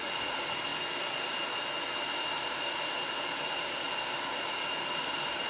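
Hair dryer blowing steadily: a constant rush of air with a thin, steady high whine.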